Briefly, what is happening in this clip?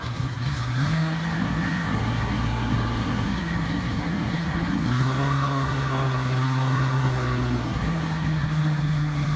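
1989 Mitsubishi Pajero's engine idling steadily.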